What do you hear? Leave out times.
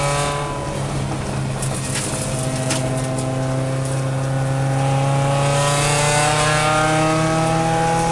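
Mazda Miata race car's four-cylinder engine at full throttle, heard from inside the stripped cockpit.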